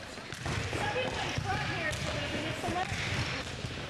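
Gym court sounds: volleyballs being hit and bouncing on the hard court floor, a sharp smack or thump every so often, over indistinct background voices of players talking.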